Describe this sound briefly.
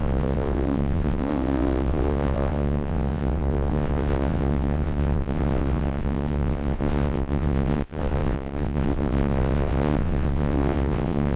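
FPV racing quadcopter's motors heard through the onboard camera's microphone over the analog video link: a loud, distorted, muffled buzz whose whine glides up and down as the throttle changes through the turns.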